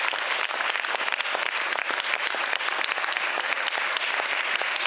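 Audience applauding: dense, steady clapping throughout.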